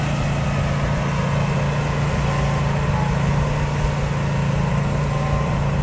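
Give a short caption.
Pressure washer engine running steadily, its pitch and level unchanging throughout.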